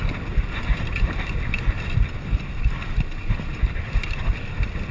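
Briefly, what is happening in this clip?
Mountain bike rolling over a dirt singletrack: a steady low rumble from the tyres and frame, with many small knocks and rattles over bumps, and wind on the microphone.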